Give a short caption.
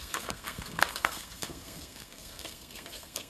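Paper rustling and crinkling as a Lego instruction booklet is flipped and unfolded by hand: a faint, uneven string of crackles and light taps.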